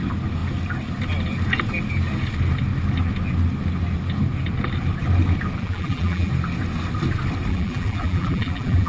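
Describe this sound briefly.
Steady low rush of wind and water around a sailing yacht under way, with a few faint clicks and knocks from the boat.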